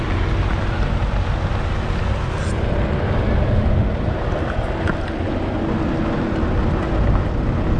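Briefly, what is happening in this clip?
Motorhome driving on a rough, badly broken gravel track, heard from a camera mounted on its outside: steady wind rush on the microphone over a heavy rumble of tyres and running gear, with a faint steady hum.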